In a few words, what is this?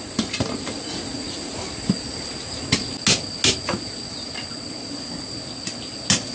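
knocks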